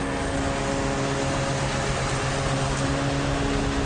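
Steady mechanical hum with a few held tones, shifting slightly in pitch about two seconds in.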